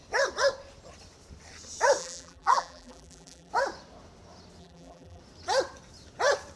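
A dog barking: about seven short, sharp barks spaced irregularly, the first two close together.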